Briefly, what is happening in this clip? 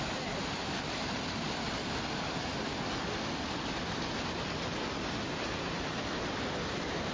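Small waterfall pouring over rock into a pool: a steady rush of water.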